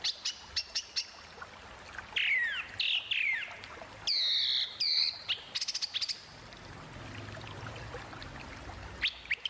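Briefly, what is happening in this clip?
Small songbird singing fast, sharp, varied phrases: quick down-slurred chirps, rattling trills and rapid runs of repeated notes, broken by short pauses. These are the sharp burst phrases ('tembakan') wanted in a masteran recording for training caged songbirds.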